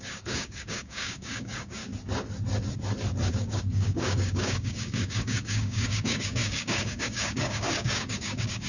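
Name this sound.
toothbrush scrubbing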